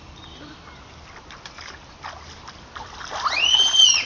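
A child's high-pitched squeal, rising, holding and then falling, about a second long near the end, over a faint outdoor background.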